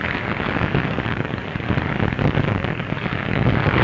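Dense crackling noise of the Hindenburg airship burning, on an old newsreel soundtrack, growing louder toward the end.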